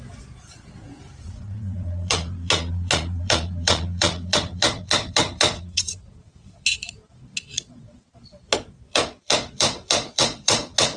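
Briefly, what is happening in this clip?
Black household sewing machine running under its belt-driven electric motor.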